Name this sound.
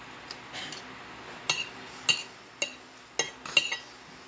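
cutlery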